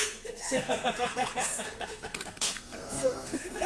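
Several people laughing, with a sharp smack about a quarter second in and a few more quick smacks around halfway.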